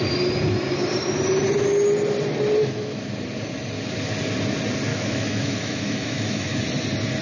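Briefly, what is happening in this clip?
A-4 Skyhawk's jet engine spooling up on the ground start, over a steady rushing roar.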